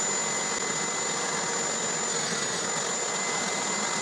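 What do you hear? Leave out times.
Table saw running at speed with a steady high whine while a thin wood strip is miter-cut on a sled.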